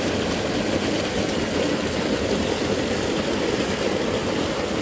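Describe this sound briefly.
Creek in spate after rain, its muddy runoff rushing and splashing over rocks close by in a steady, loud rush of water.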